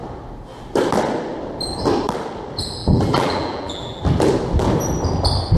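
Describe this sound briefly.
Squash rally: a rapid string of sharp, echoing knocks as the ball hits the racquets, walls and wooden floor.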